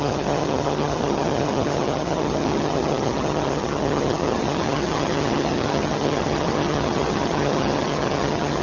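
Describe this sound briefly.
Steady rush of flowing river water, with water spilling over a low weir.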